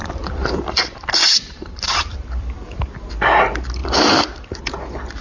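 Hands cracking and peeling langoustine shells close to the microphone: many small clicks and crackles, with four louder noisy bursts of shell breaking, the loudest about four seconds in.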